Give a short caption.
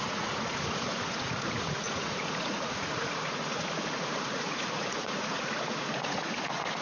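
Shallow rocky stream trickling steadily, with a handful of short, sharper sounds scattered through.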